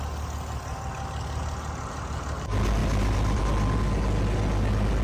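Inboard engine of a small passenger motor boat running steadily, then abruptly louder and deeper about three seconds in.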